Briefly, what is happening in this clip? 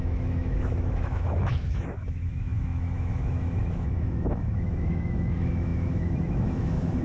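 Boat motor running at speed under way, a steady engine drone under heavy wind buffeting on the microphone.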